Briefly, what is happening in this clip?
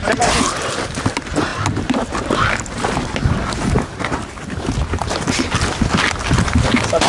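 A soldier crawling through a concrete pipe: irregular scraping and knocking of boots, kit and body against the concrete.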